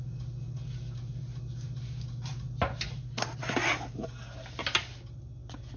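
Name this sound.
skimmer and pan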